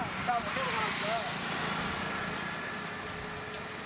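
Road traffic on a highway running steadily and slowly fading, with a few short rising-and-falling calls in the first second and a half.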